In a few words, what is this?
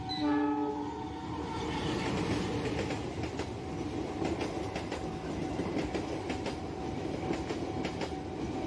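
train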